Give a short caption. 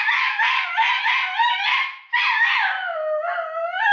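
A cockapoo howling.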